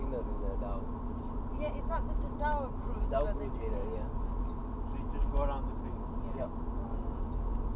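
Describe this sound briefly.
Steady low rumble of a vehicle on the move, heard from inside it.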